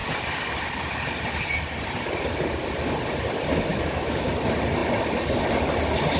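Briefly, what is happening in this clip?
Passenger train rolling on the rails at night with a steady low rumble of wheels on track.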